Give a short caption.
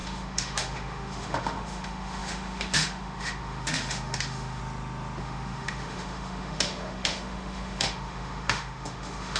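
Repeated clinking of porcelain teapots, their metal lids and spoons as they are handled and filled, over a steady low hum.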